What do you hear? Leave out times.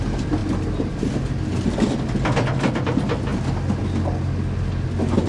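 Tractor-driven feeder wagon running: a steady low machine hum with constant irregular clattering and rattling from the mixing mechanism, as crimped maize grain pours in from a loader bucket onto the silage.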